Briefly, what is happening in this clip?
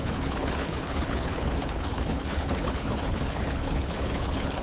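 Steady drone of a fishing boat's engine under a dense, even rush of water and spray noise, unbroken throughout.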